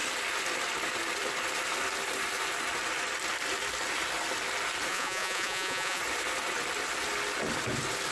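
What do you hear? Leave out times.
Sundae and vegetables sizzling in a frying pan.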